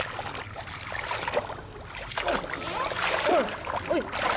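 Shallow muddy water sloshing and splashing in irregular bursts as hands grope through it for fish, louder about three seconds in.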